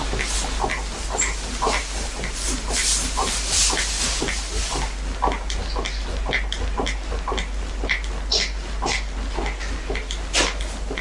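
Chest compressions on a CPR training manikin: a steady train of short clicks and knocks at about two a second, with rustling over the first few seconds.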